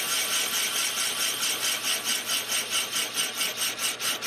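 Metal lathe taking a facing cut on a small locomotive wheel, a steady cutting and rubbing noise from the tool and from a brush held on the spinning wheel. The noise pulses evenly about four times a second, more distinctly from about one and a half seconds in.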